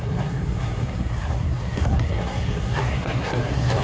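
A vehicle's engine running with a steady low rumble, and a single thump about halfway through.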